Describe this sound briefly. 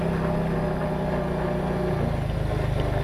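ATV engine running steadily under way.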